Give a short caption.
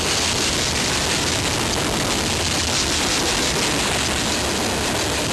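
Freight train tank cars rolling past close by: a steady, very loud rumble of steel wheels on rail that holds near the top of the recording level, overloading the microphone.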